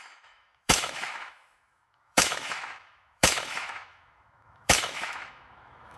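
A .22 rifle firing five shots about a second to a second and a half apart, each with a short ringing tail. A softer, drawn-out rush of noise follows near the end.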